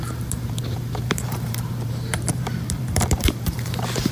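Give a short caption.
Hands handling cables and a plastic wire connector: scattered small clicks and knocks.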